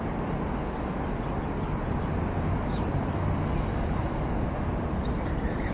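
Steady outdoor background noise from the open air, with small birds starting to chirp near the end.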